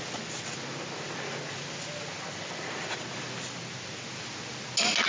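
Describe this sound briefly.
Chuck key working the jaws of a four-jaw lathe chuck while a gear is centred.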